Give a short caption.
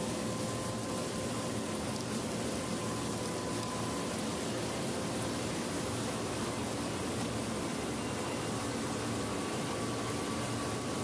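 Combine harvester running steadily as it cuts soybeans: an even engine and machinery drone with a few faint steady tones over it.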